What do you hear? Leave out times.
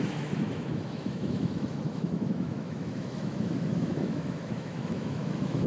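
Strong, gusting storm wind buffeting the camera microphone, surging and easing in waves with a few sharp knocks.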